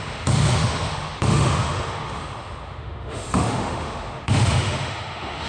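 A basketball bouncing on a hardwood gym floor: five single echoing bounces about a second apart, with a longer pause in the middle.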